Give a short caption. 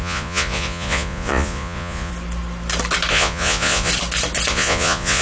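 A deck of tarot cards being shuffled by hand.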